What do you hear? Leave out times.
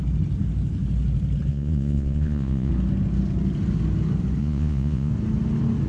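Off-road vehicle engines running with a steady low rumble as ATVs and a side-by-side come to a river crossing.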